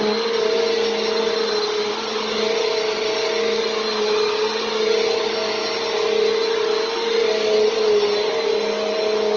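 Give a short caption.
Bissell PowerForce Compact (model 1520) bagless upright vacuum cleaner running steadily while it is pushed across carpet. Its motor gives a constant whine, with a slight wavering in pitch, over a rush of airflow.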